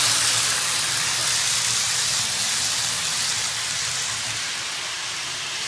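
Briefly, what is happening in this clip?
N-scale model passenger train running on its track: a steady rushing rattle of wheels with a faint motor whine.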